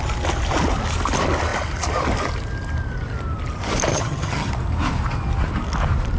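A hooked fish splashing at the water's surface while a baitcasting reel is cranked, with irregular clicks and knocks from handling the rod and reel over a steady low rumble.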